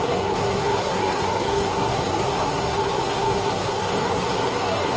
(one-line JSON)
{"title": "stable, air condition - stable, generator", "description": "stafsäter recordings.\nrecorded july, 2008.", "latitude": "58.29", "longitude": "15.67", "altitude": "98", "timezone": "GMT+1"}